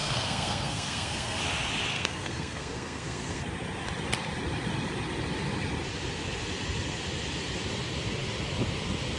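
Floodwater rushing over a dam spillway, a steady churning rush of water, with wind buffeting the microphone.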